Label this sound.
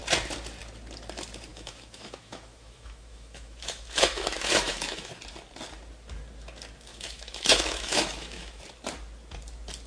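card pack wrapper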